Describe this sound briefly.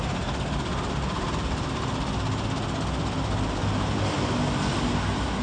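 Old medium bus's 1990s Mitsubishi diesel engine idling close by, a steady low rumble, with road traffic passing.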